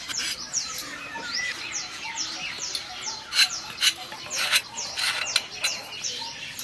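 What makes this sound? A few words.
bird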